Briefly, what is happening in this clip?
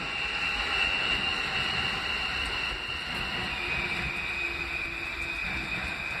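R160A subway train running away down the track, its noise slowly fading as it goes, with a steady high whine over the running noise.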